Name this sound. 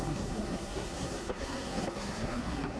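steam train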